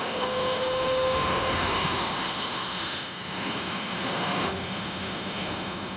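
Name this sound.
air compressor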